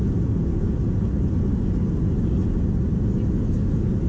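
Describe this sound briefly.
Airbus A330 jet engines at takeoff thrust during the takeoff roll, heard inside the cabin as a loud, steady, deep rumble with a faint steady whine above it.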